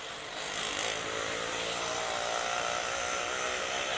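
A passing motor vehicle's engine running, growing louder about a second in and then holding steady.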